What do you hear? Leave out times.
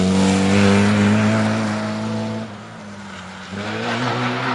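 Small hatchback rally car's engine revving hard as it launches and pulls away.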